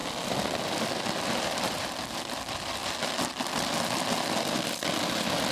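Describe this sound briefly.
Water from a garden hose spraying onto a Quechua MH100 Fresh & Black tent's flysheet, making artificial rain that hisses and patters steadily on the fabric.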